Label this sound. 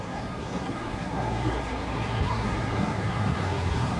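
lorry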